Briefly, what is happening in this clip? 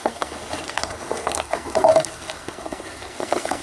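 Handling noise from a handheld camera: fabric rubbing over the microphone and irregular small clicks and knocks as it is moved about.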